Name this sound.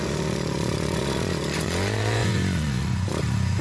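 pit bike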